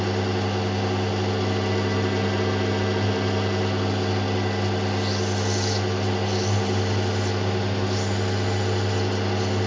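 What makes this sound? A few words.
grinding wheel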